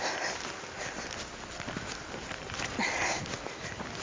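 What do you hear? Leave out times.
A grey pony's hooves trotting on a sand arena: a continuing run of soft, muffled hoofbeats.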